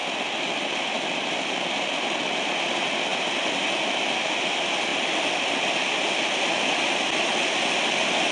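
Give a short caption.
Two TXF566 'Fountain Rain' gold firework fountains burning side by side, a steady hissing rush of sparks. It grows gradually louder as the fountains build up.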